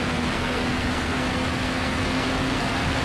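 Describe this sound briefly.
Electric motor and propeller of a Max-Thrust Lightning 1500 RC glider running under power, heard from a camera on the airframe: a steady buzzing hum over a rush of airflow noise.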